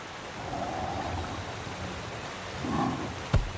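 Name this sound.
gorilla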